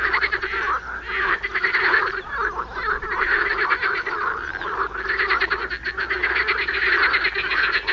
Groß Neuendorf, Oder - auf dem Deich / on the dike
water rising, meadows will soon be flooded, many frogs, people picknicking nearby
23 May 2010, 12:55